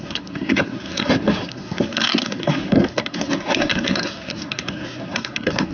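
Irregular clicks, knocks and rattles of hard plastic as Bosch ProCore 18-volt tool batteries are handled and pushed into place in a clear plastic tub, with the loudest knock about two and a half seconds in.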